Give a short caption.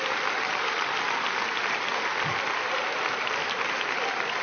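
Theatre audience applauding a comedian's punchline: dense, steady clapping.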